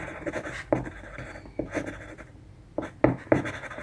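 Pen writing on paper: faint, irregular scratching strokes with a few sharper ticks.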